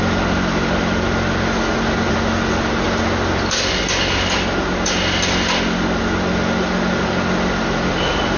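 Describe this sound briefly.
Steady, loud hum of factory machinery with several steady tones, broken by intermittent metallic clanks and rattles of heavy steel mould-handling gear.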